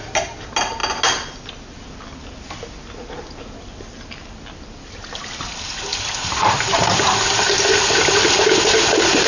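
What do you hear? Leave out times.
Water from a kitchen tap running into a sink while a soapy bowl is rinsed by hand.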